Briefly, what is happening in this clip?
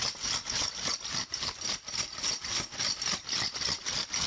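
Metal crown bottle caps being shaken together in a steady, rapid rattling and clinking.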